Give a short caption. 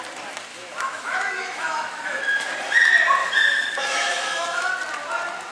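Dogs barking a few times in short sharp bursts over a steady murmur of indistinct voices in a large hall.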